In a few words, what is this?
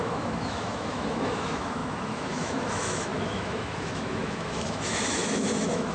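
wind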